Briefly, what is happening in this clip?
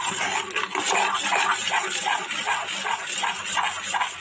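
A spoon stirring and beating thick pancake batter in a bowl: rhythmic scraping strokes against the bowl's sides.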